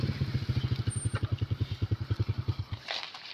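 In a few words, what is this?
tricycle engine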